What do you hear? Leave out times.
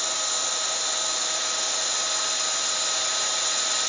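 Milwaukee Fuel cordless drill running at steady speed, drilling out a rivet in a telescoping pole saw's extension pole.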